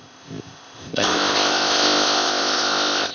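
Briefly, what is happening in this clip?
Pneumatic chisel hammering into a greywacke river stone, carving a relief.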